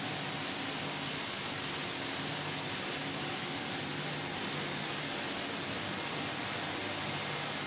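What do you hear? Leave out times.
Rice mill machinery running: a steady, loud mechanical drone and hiss from motors, blowers and fans, with a low hum.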